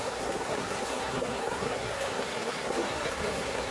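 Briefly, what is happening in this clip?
A small muddy stream running and trickling over a shallow drop in its earth bank, a steady unbroken splashing.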